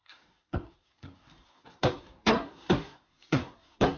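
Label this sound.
panel slapping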